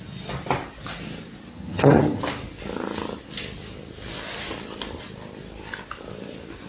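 A domestic cat purring while it is stroked, a low, even rumble. A single sharp knock about one and a half seconds in is the loudest sound.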